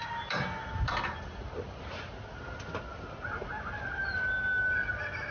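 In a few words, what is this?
sawmill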